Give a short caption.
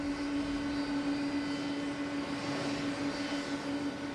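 Boeing 767-300ER's twin jet engines at takeoff power during the takeoff roll: a steady hum with a constant low tone over broad jet noise.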